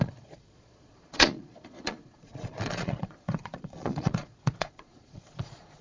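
Plastic knocks and clicks as a refrigerator's condenser fan motor and its plastic shroud are handled and lifted out of the machine compartment: two sharper knocks about a second and a second in, then lighter clicks and a brief scuffing.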